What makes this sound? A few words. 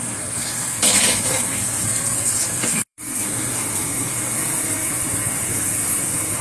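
water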